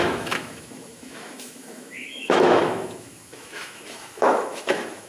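A sand-casting mold in its flask being knocked and handled on a steel table to shake loose sand out of the cavity: a series of sharp knocks, the loudest about two seconds in.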